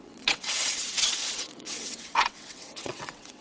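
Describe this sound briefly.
Handling noise: a plastic bag rustling and crinkling, with a few sharp knocks from loose hand-crank sewing machine parts.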